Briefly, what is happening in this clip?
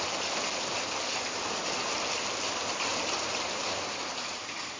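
Monsoon rain falling steadily as an even hiss.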